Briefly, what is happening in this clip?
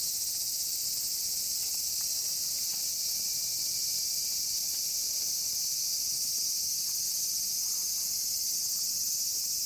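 Steady, high-pitched insect chorus of summer crickets or cicadas, unbroken throughout.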